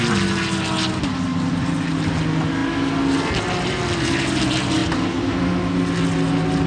Soundscapes > Urban
2024 GT3/4 races at brands hatch. Loud supercars constantly passing by. Commentators faintly heard.